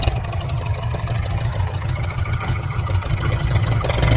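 Farm tractor's diesel engine running steadily as it pulls a tillage implement, with a deep, fast throb that grows louder near the end as the tractor comes closer.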